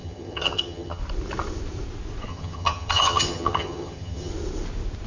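Allen key turning in the barrel-clamp screws of an ATA Arms ASR rifle chassis, tightening them to lock the barrel in place: faint scattered metal clicks and scrapes, with a quick cluster of clicks about three seconds in. The sound cuts off abruptly just before the end.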